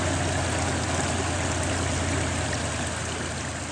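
Praga V3S logging truck's diesel engine running under load as the truck climbs slowly away along a muddy track: a steady low drone under a broad hiss, fading a little toward the end.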